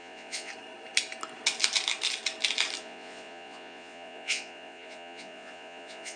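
Light clicks and small rattles of lead .22 air-rifle pellets being handled from their tin and pressed into an Air Arms rotary magazine: a quick run of about ten clicks around one and a half seconds in, with single clicks before and after.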